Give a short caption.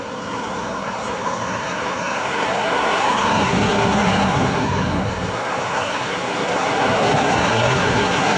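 Ford F-250 Super Duty pickup's Power Stroke diesel engine pulling under load as the truck pushes through deep slush, growing louder as it comes closer.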